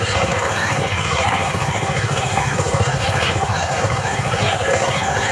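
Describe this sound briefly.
Two-wheel power tiller's single-cylinder diesel engine running steadily under load as its rotary tiller churns dry rice stubble, with a rapid chugging beat.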